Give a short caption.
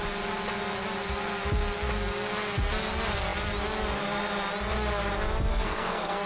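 DJI Mavic Pro quadcopter's four propellers buzzing in flight, the pitch wavering up and down as it manoeuvres overhead.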